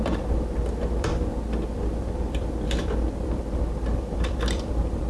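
Small sharp metallic clicks of needle-nose pliers and wire against a light switch's terminal screws as the wires are worked off, over a steady low hum.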